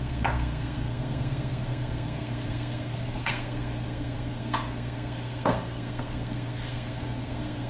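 Steady hum of a kitchen vent fan over the stove, with four sharp knocks from kitchen utensils and containers being handled, the loudest about five and a half seconds in.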